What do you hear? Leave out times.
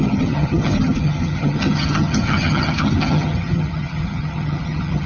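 Kubota M8540 tractor's diesel engine running steadily.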